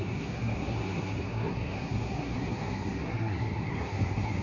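JR East E233-0 series electric train standing at the platform with its doors open, giving a steady low hum and rumble.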